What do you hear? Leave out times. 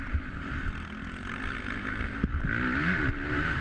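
Motocross bike engine revving up and down over and over as the rider accelerates and backs off around the track, with frequent knocks from the bike over rough ground.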